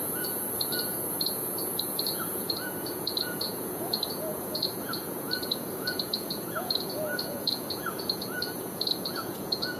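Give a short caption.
Tropical forest ambience.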